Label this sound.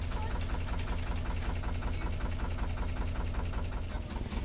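boat engine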